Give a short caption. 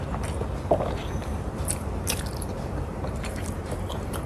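Close-miked eating: a mouth chewing rice and curry eaten by hand, with scattered short wet clicks and a few sharper smacks.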